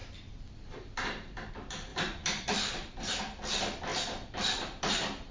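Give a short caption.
Ratchet wrench tightening a bolt on a new snowblower.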